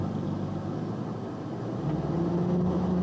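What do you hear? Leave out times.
Box truck engine running as the truck drives slowly, heard from inside the cab.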